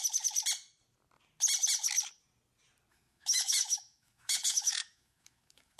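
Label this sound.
parrot chicks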